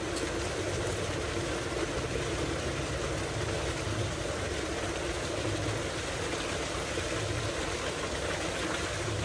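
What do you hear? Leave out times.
Tubewell water gushing steadily from a large pipe into a concrete tank, over the steady low drone of the running pump.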